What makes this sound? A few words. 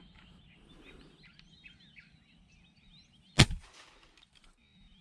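airgun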